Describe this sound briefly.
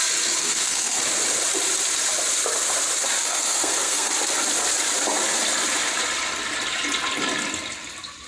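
Toilet flushing.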